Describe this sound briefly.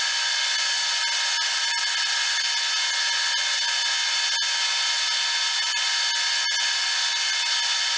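Metal lathe taking a turning cut along a bar: a steady cutting hiss with the even whine of the spindle drive, the chips coming off stringy as the bar warms up.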